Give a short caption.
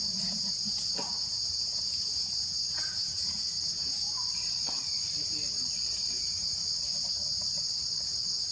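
Dense, steady high-pitched insect chorus that drones on without a break, with a few faint short calls underneath.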